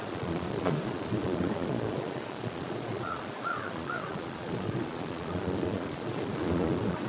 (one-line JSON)
{"title": "Savanna Army Depot + Wildlife Refuge - Wind in trees on bluff overlooking the Mississippi River at the former Savanna Army Depot", "date": "2013-03-13 13:15:00", "description": "Recorded at the Black Oak Dune Overlook at the Savanna Army Depot (former) which is being slowly converted into a wildlife refuge. A large, unknown number of unexploded ordnance (artillery shells and grenades mostly from WWI) remain buried in the ground here. Last bits of ice flowed down river, the sound of water lapping at the frozen shore can be heard beneath the gusts and noisy pines.", "latitude": "42.19", "longitude": "-90.30", "altitude": "193", "timezone": "America/Chicago"}